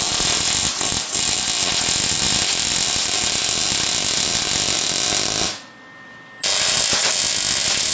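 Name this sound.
welder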